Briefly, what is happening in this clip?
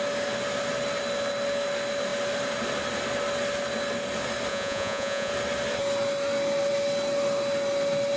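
Dishes and cutlery clattering in a stainless-steel sink, with scattered knocks and a brief squeak.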